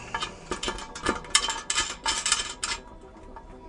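Metal parts of a charcoal kettle grill being bolted together: a quick run of metallic clicks and clinks from tool and steel leg fittings for about three seconds, then quieter.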